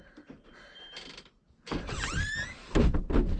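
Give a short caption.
Household smoke alarms beeping over and over at one high pitch during an alarm test.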